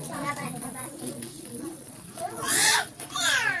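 Children's voices talking together, with two loud high-pitched cries about two and a half and three and a half seconds in, the second falling in pitch.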